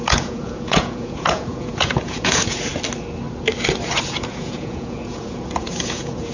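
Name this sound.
slime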